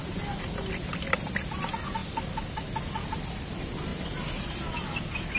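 A chicken clucking in a short run of evenly spaced repeated notes, over a steady high insect drone, with a couple of light clicks.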